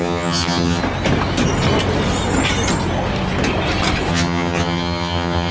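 Wading-bird nesting colony: scattered short, high bird chirps and several sharp clicks over a steady low hum.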